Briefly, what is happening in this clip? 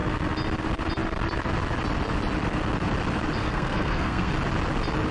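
Yamaha R6's inline-four engine through an Akrapovic full exhaust, running at high revs with its note rising slowly as the bike accelerates. Heavy, steady wind rush on the microphone at speed largely covers the engine.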